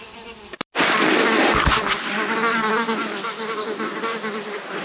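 Steady insect buzzing starting about a second in: a low even hum with a fainter higher tone above it, over quiet forest air.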